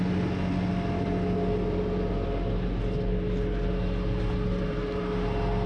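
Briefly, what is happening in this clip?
John Deere 8RX 410's 9-litre turbocharged six-cylinder diesel running steadily, heard close beside the tractor.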